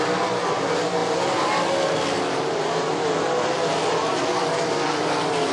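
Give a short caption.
Several sprint car engines running hard around the track, their pitch rising and falling together as the cars lap.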